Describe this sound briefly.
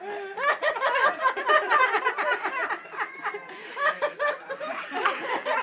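Women laughing hard with clips pinching their noses shut.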